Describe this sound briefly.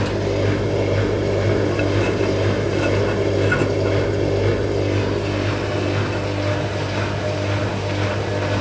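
Arçelik 5900E front-loading washing machine (Bauknecht-built) running with its drum turning a single wet bath towel, a steady motor hum with the tumbling load, as the machine tries to balance an unbalanced load before spinning.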